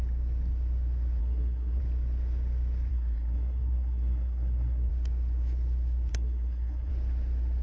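Fishing boat's engine running with a steady low rumble, with a couple of faint sharp clicks about five and six seconds in.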